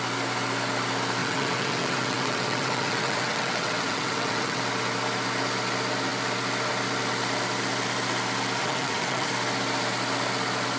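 Engine of a 1965 Kohler 6.5 kW generator set running steadily under electrical load, an even hum at constant level. It runs smoothly again on a new magneto condenser; the old one tested good but was shorting in operation.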